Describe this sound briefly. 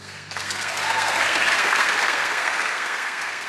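Applause breaking out as the last chord of an orchestra dies away.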